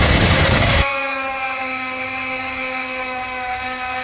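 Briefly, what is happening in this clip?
Handheld power tool spinning a small mounted abrasive wheel against steel, grinding and polishing the blade and tang: a steady high whine that steps in pitch a few times.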